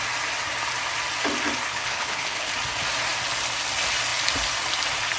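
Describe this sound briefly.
Pork and long beans sizzling in a frying pan, just after dark soy sauce is poured in, with a wooden spatula knocking and scraping against the pan as they are stirred.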